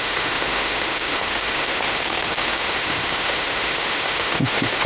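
Steady rain falling, an even hiss with scattered drops ticking close by. Two soft low thumps come near the end.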